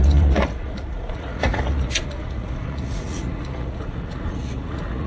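Car moving slowly, heard from inside the cabin: a steady low engine and road rumble with a few sharp clicks and knocks.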